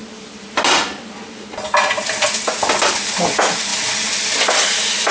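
A sharp knock about a second in, then sliced orange bell pepper sizzling in a frying pan from about two seconds in, with a wooden spatula scraping and clicking against the pan as the strips are stirred.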